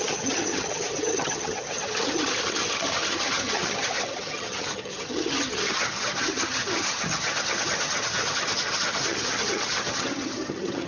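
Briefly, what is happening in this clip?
Domestic pigeons cooing, a continuous low wavering chorus of coos.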